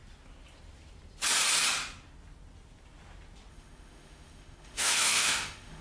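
Aerosol can of Klorane dry shampoo sprayed twice into the hair roots: two short hisses of under a second each, about three and a half seconds apart.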